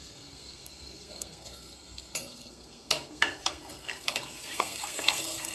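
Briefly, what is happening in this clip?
Chilli powder frying in hot oil in an aluminium pressure cooker, blooming for colour, with a low sizzle.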